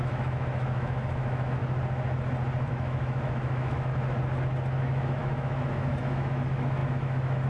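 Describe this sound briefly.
Napier Deltic two-stroke engines of a Class 55 Deltic locomotive running steadily under way, heard from inside the cab, with a loud, even drone and rail running noise.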